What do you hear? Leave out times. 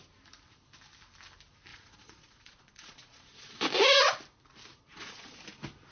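A padded bubble mailer and a stack of paper rustling and crinkling in scattered bursts as the documents are packed into it and the mailer is sealed.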